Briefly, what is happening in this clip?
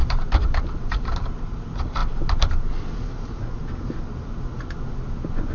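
Typing on a computer keyboard.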